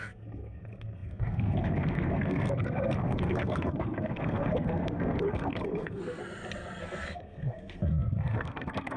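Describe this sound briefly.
A diver breathing underwater.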